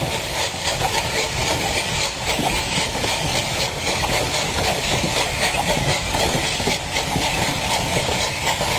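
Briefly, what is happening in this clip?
Unrebuilt Bulleid West Country class Pacific 34007 Wadebridge working steam as it passes with a train of coaches.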